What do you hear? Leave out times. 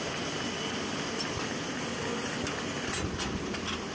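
Palamides Delta 502 automatic banding delivery running, a steady machine noise broken by irregular clacks as it stacks and paper-bands printed products.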